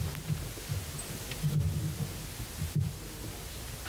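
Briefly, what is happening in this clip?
Dull low thumps and rumbling from a stage microphone stand being handled and moved, with a few sharper knocks.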